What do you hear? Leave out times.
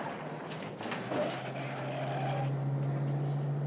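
Ambulance van being driven hard over rough ground, heard from inside the cab.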